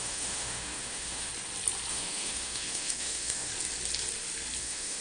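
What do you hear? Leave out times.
Pastel dough frying in hot oil in an aluminium pot.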